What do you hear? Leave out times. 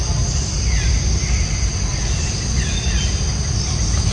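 Steady high-pitched drone of insects calling in the undergrowth, with faint short falling chirps and a low rumble underneath.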